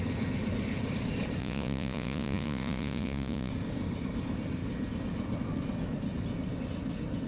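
BNSF freight train's cars rolling past: a steady low rumble of steel wheels on the rails.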